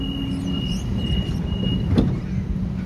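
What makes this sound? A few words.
train doors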